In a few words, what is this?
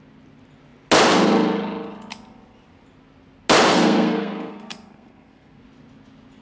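revolver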